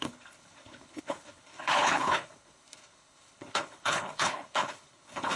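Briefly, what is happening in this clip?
Bamboo poles being handled and lashed together: irregular hollow knocks and clatters of bamboo against bamboo and the dirt ground, with scraping and rustling.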